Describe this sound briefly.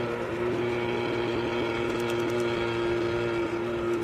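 Jet ski (personal watercraft) engines running at a steady cruising speed across open water, giving a steady buzzing engine note.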